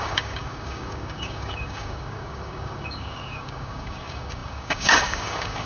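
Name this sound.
softball bat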